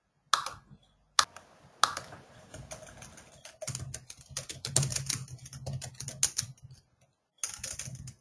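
Typing on a computer keyboard: a couple of separate clicks, then a run of quick keystrokes from about two seconds in, pausing briefly near the end.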